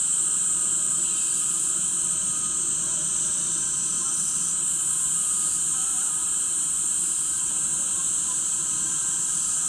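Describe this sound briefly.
Steady high-pitched buzzing chorus of insects, unbroken throughout and stepping slightly in level a couple of times.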